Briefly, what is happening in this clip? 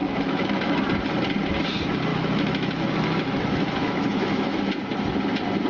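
Electric oil spinner running steadily, its motor driving the stainless basket at speed to fling frying oil out of freshly fried food by centrifugal force.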